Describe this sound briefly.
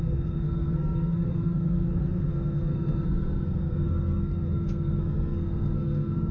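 Airbus A320 taxiing, heard inside the cabin: the jet engines running at taxi idle as a steady low rumble with a steady whine over it. One lower tone slowly climbs in pitch throughout.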